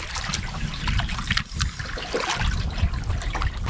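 A pack canoe being paddled with a double-bladed paddle: water trickles, drips and splashes lightly off the blades in many small irregular ticks. Underneath is a low rumble of wind on the microphone.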